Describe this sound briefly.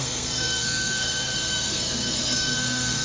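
DECKEL MAHO DMU 60T machining center spindle running at a steady speed on a test run, a steady whine made of several fixed tones over a mechanical hiss.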